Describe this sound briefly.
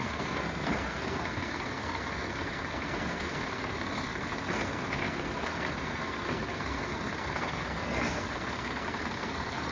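Freightliner M2 garbage truck with a Labrie Automizer side-loader body, running steadily while it stands.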